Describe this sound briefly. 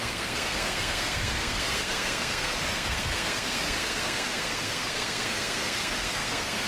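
Heavy tropical-storm rain squall pouring down in a steady hiss, with uneven low rumbles of wind gusting on the microphone.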